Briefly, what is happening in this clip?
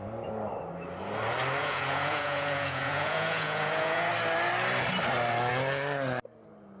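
Rally cars at speed on a special stage, passing one after another, about five in turn. Their engines rise and fall in pitch as they rev up and change gear, and each pass breaks off abruptly into the next.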